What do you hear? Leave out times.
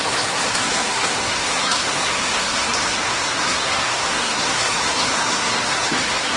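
Karaage chicken deep-frying in a commercial fryer: the hot oil sizzles and crackles steadily as fresh pieces are lowered in.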